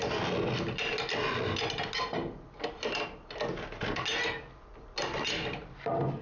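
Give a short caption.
A hinged stump knife shaving soft poplar wood from the upper rims of a wooden clog: repeated rasping cuts.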